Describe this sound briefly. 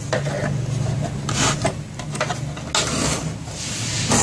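Plastic clicks and snaps of an HP LaserJet P1102 laser printer's side cover being worked off its latches, irregular throughout.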